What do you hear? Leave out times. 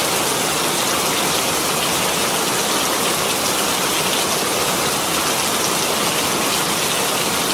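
Steady rain falling, an even, unbroken wash of sound.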